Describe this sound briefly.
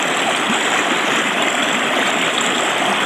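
Stream water rushing and splashing over rocks, a steady full rush.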